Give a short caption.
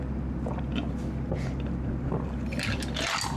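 A man gulping down a fizzy apple cider vinegar drink in one go close to a microphone.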